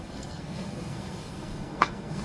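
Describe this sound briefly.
A few knocks and clinks of bottles, a bowl and a pan being gathered up, with rustling in between over a steady low rumble.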